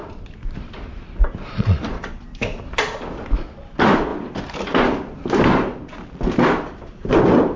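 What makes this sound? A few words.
metal parts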